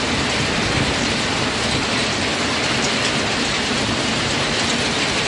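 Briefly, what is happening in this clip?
Hailstorm: a loud, steady, dense patter of countless small hailstones striking the street, roofs and parked car.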